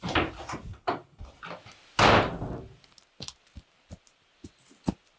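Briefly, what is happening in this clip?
Wooden door handled with knocking and rustling.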